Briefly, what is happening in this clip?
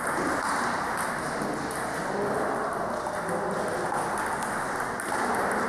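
Celluloid table tennis balls clicking off bats and tables, many short irregular clicks, over a steady hall background.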